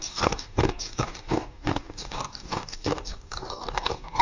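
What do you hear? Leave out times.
Clear ice cubes being bitten and chewed: a dense, unbroken run of sharp crunches and cracks.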